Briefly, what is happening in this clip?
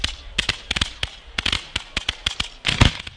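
Fireworks display.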